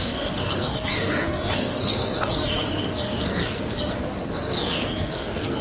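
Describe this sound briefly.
Background birds calling.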